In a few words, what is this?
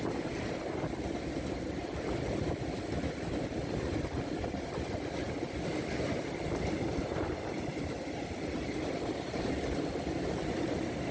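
freight train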